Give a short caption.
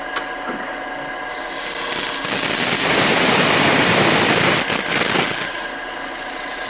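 Wood lathe running with a steady hum while a handheld turning tool cuts a spinning wooden rolling-pin blank with a continuous rasping scrape.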